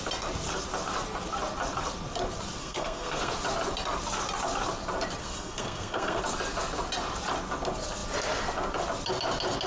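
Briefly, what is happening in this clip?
A steel ladle stirring and scraping thick tomato-cream gravy in a stainless steel frying pan.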